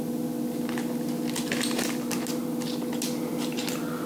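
Small plastic zip bags of spare keycaps crinkling as they are handled, with light clicks of the plastic keycaps knocking together: a string of short, sharp crackles from about a second in, over a steady low hum.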